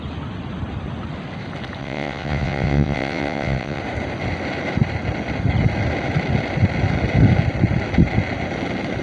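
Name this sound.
wind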